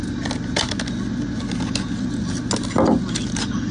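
Clear plastic blister packs of diecast toy cars being handled, giving a few sharp plastic clicks and knocks, the loudest about three seconds in, over a steady low hum.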